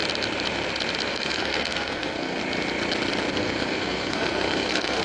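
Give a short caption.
Buell 1125R's V-twin engine running steadily under way, mixed with heavy wind rush over the camera's microphone.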